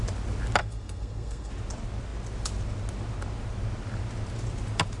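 Scattered keystrokes and clicks on an Apple laptop keyboard, a handful of separate taps with the sharpest about four and a half seconds in, over a steady low hum.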